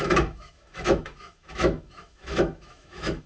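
Sharp wood chisel pushed by hand, paring out a hinge mortise in hard brown oak: about five short strokes, one every three-quarters of a second.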